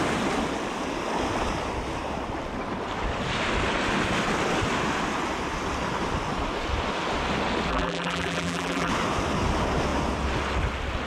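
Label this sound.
waves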